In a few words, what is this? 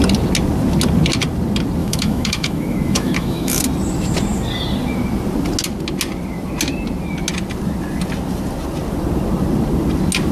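ratchet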